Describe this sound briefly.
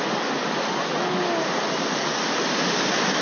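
Sea waves washing steadily against a jetty and the shore, an even rushing with no break.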